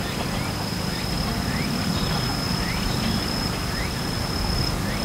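Insects trilling in the grass: a thin, steady, high buzz that breaks up near the end, with short rising chirps about once a second, over a faint low rumble.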